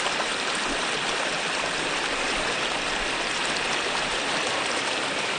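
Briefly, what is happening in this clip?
A steady rush of water, an even hiss with no rhythm or breaks.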